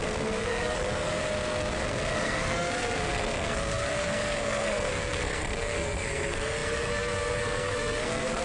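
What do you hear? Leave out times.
Racing drone's brushless motors and propellers whining in flight, several close tones wavering up and down together as the throttle changes, over a steady rush of prop wash and wind. The sound is picked up by a camera mounted on the drone.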